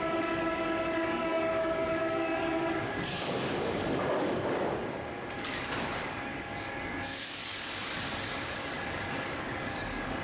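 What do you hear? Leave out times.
MF67C2 Paris metro train at a station.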